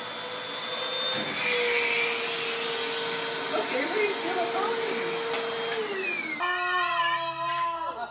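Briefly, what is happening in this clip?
Vacuum cleaner running steadily with its hose held to a toddler's hair, a steady motor hum over a rush of air.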